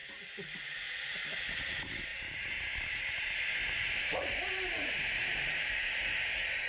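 Gaggia Cadorna Prestige super-automatic espresso machine frothing milk into a glass, with a steady hiss from the milk carafe spout. A dog whines briefly twice, about halfway through and near the end.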